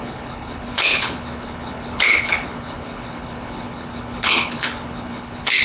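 Wooden rubber band hand gun firing four times, each a sharp snap followed a fraction of a second later by a lighter tick, over a faint steady hiss.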